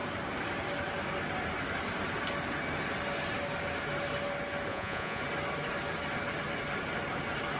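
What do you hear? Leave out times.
Wood sawdust pellet production line running: pellet mills and conveyors give a loud, steady machine noise with a steady mid-pitched hum through it.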